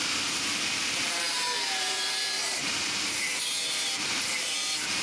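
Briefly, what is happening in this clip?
Angle grinder with a thin cut-off disc cutting through rusty sheet-steel firewall panel, running steadily with a high whine, its pitch wavering as the disc bites into the metal.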